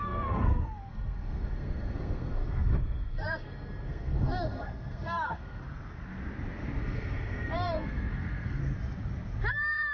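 Short, high-pitched shrieks and yelps from riders on a Slingshot reverse-bungee ride, a string of separate cries with the loudest and longest near the end, over a steady rush of wind buffeting the microphone.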